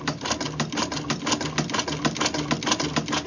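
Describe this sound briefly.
Adler shoemaker's sewing machine running steadily, its needle mechanism clicking rapidly over a steady motor hum. It is sewing with the thread tension just loosened, which is throwing out loose, looped stitches.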